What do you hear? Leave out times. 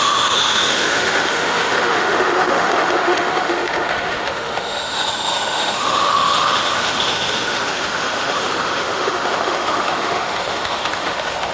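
A G-scale live-steam garden locomotive approaching and passing close by, its steam hissing, with its train of wagons rolling on the track behind.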